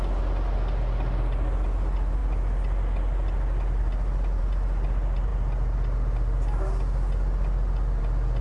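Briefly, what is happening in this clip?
Semi truck's diesel engine running steadily at low speed, a deep even drone heard from inside the cab.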